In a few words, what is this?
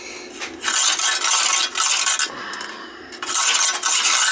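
flue brush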